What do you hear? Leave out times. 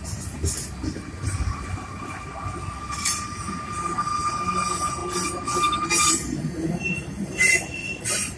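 Freight cars of a mixed manifest train rolling past on a curve: a steady rumble of wheels on rail with scattered clicks.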